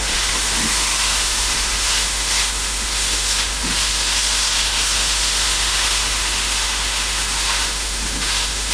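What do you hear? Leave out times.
Chicken and shredded vegetables sizzling steadily in a non-stick wok as they are stirred and tossed with a spatula, with a few short scrapes and taps of the spatula against the pan.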